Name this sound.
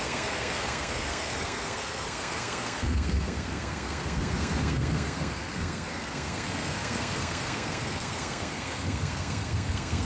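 thunderstorm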